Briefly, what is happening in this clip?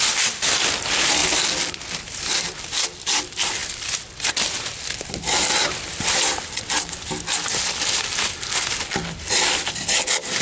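Drawknife shaving bark off a freshly felled log: repeated scraping strokes as the blade is pulled along the trunk, with bark strips tearing away.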